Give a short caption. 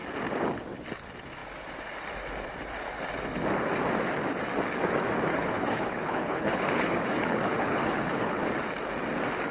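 Wind rushing over an action camera's microphone during a fast ski run, mixed with the hiss and scrape of skis on hard-packed groomed snow. The rushing rises and falls.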